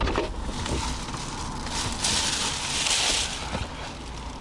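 A thump, then rustling and handling noise over a steady outdoor hiss as a man leans into a car through its open door.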